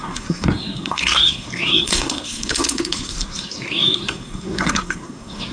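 A bird calling repeatedly, each call a short rising whistled note, every second or two. Sharp clicks and knocks come in between, the loudest about two seconds in, followed by a quick run of clicks.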